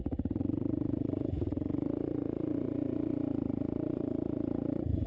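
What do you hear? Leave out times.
Dirt bike engine running loud and close.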